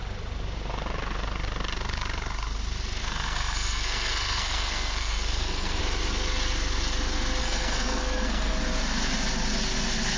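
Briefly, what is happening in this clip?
Airbus Helicopters AS365 Dauphin twin-turbine helicopter lifting off and climbing away: rotor noise with a steady whine.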